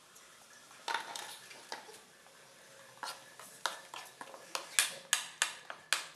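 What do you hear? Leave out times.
Metal spoon clinking against the side of a metal kadai while beaten raw egg and spices are whisked together.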